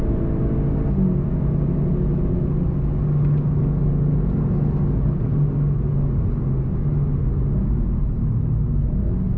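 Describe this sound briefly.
Turbocharged four-cylinder engine of a VW Golf 7.5 GTI TCR pulling hard at track speed, heard from inside the cabin.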